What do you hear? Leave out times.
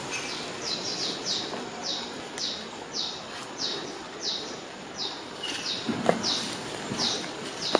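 Forest ambience.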